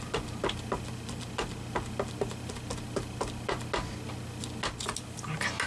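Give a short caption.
Small ink pad being dabbed over and over onto a stamp mounted on a clear acrylic stamping platform.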